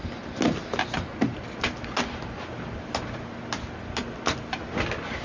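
Scattered light clicks and taps, about a dozen, irregularly spaced and quiet: small handling noises with no speech.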